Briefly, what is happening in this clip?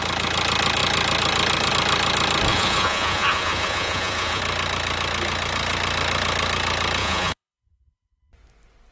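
Volkswagen 1.9 TDI four-cylinder diesel engine on its first start after being refitted, firing up and running at a steady idle.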